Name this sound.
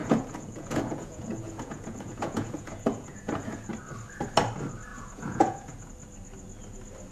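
refrigerator housing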